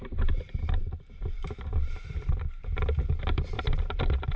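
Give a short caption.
Low rumble with many irregular clicks, knocks and rustles, the kind of handling and movement noise a microphone carried by a moving player picks up.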